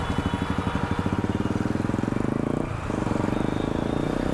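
KTM Duke 200's single-cylinder engine pulling away from a stop, revs climbing, with a brief dip for a gear change about three seconds in before it climbs again.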